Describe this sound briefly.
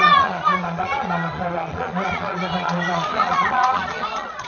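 Crowd of spectators chattering and calling out, many voices overlapping, over a steady low hum.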